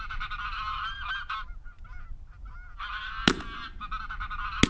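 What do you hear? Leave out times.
Goose honking calls, greylag and Canada geese, in long chattering runs with short pauses. Several sharp knocks cut through them.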